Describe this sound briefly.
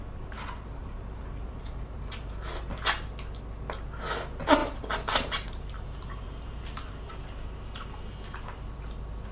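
Close-mic mukbang eating sounds from a person eating boiled seafood by hand: wet sucking and smacking noises at the mouth.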